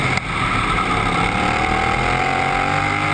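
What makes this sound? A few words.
lawn mower engine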